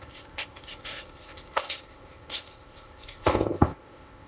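Vegetables being handled on a kitchen counter: scattered light taps, knocks and rustles, with a louder knock-and-rustle about three seconds in.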